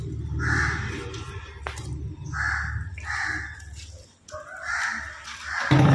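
Crows cawing: harsh, separate calls about every one to two seconds, over a low rumble that stops about three and a half seconds in. A louder sound comes about five and a half seconds in.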